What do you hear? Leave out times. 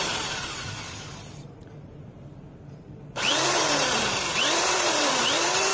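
Buildskill BED1100 10 mm pistol-grip electric drill with a wood bit, its motor triggered in short bursts and running free.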